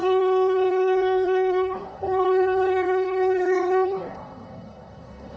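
WAP-4 electric locomotive's horn sounding a long steady blast, broken briefly a little over one and a half seconds in, then a second long blast ending about four seconds in.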